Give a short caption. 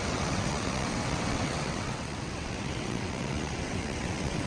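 Heavy flow of water pouring over the New Croton Dam's stepped spillway, a steady rushing roar of falling white water.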